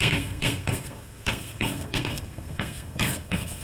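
Chalk writing on a blackboard: a quick, uneven run of sharp taps and short scratching strokes as letters and a fraction line are chalked up.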